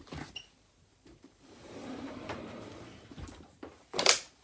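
Handling noises as trainers are moved about on the floor: a few light clicks, soft rustling, and one sharp knock about four seconds in.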